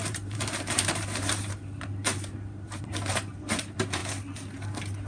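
Wrapping paper crinkling and rustling in quick, irregular bursts as a kitten paws, bites and pulls at a roll of it.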